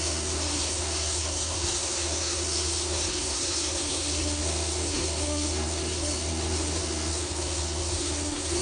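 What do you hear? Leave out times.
Bobcat skid-steer loader running steadily while its hydraulic rotary broom spins and sweeps snow.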